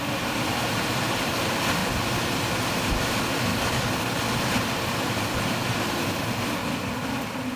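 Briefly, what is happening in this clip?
Rosenberg GKHM 280 EC fan running at full speed with a steady rush of air and a faint low hum.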